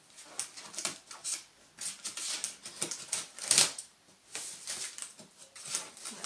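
Scissors cutting through the packing tape on a cardboard shipping box: an irregular run of crisp snips and scrapes against tape and cardboard. The loudest cuts come about halfway through and again near the end.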